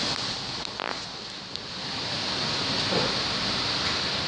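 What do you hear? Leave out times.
A steady hiss of background noise, broken by a few brief knocks and clicks and two short drop-outs.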